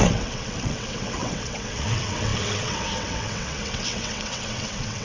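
Ambulance van's engine running quietly, with one short, sharp knock about half a second in.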